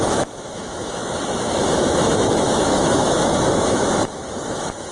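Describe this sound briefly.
Ocean surf rushing onto a pebbly beach, mixed with wind on the microphone.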